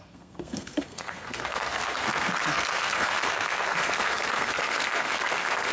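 Audience applauding: the clapping starts about half a second in, builds over the next second, then holds steady.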